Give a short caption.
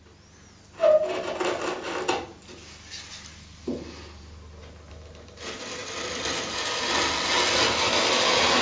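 Wooden hand plane with a fence taking shavings along a wooden board's edge.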